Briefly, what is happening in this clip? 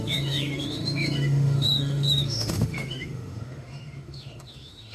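Oriental magpie-robin chirping and calling in short, sharp phrases.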